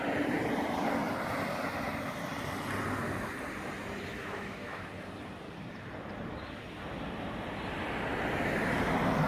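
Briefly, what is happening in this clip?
Road traffic.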